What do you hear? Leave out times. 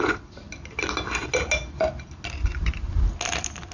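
Brown medicine bottle handled close to the microphone.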